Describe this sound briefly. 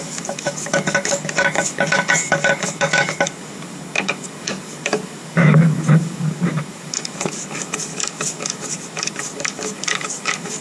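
Clicks and small knocks of hand tools and wiring being worked inside the opened metal housing of a Kenwood Chef mixer, with a couple of low bumps.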